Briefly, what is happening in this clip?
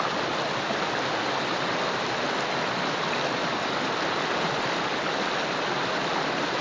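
Steady rushing of flowing water, even and unbroken.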